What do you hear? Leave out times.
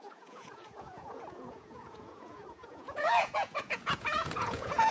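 A large flock of chickens clucking, with roosters crowing now and then.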